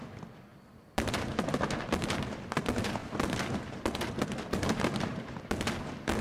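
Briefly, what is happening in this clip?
Aerial firework shells bursting.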